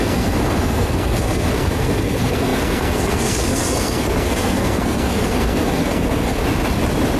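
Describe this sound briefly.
Freight cars of a long manifest train rolling past: a steady rumble and clatter of steel wheels on the rails.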